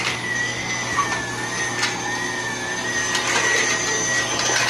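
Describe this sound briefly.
Toy vacuum cleaner running: a steady whirring hum with a high, wavering tone, and a few sharp knocks as it is pushed along.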